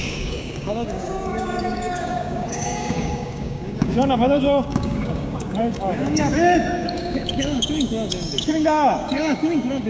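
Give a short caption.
A basketball being dribbled on a hardwood gym floor during a game, with players calling out to each other and the sound carrying around a large hall.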